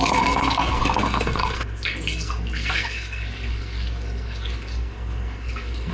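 Liquid poured out of a plastic film developing tank into a glass beaker: a splashing stream that fades away about one and a half seconds in. After that, a thinner, quieter stream of liquid poured from a plastic chemical bottle into a glass measuring jug.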